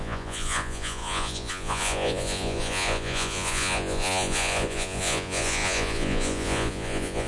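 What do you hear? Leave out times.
Chewing and crunching of a mouthful of crunchy white freezer frost ice close to a clip-on microphone: a continuous run of many small crisp crunches and crackles.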